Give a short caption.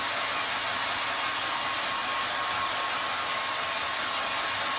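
Handheld hair dryer running steadily as it dries long wet hair: an even rushing of air with a faint steady whine from its motor.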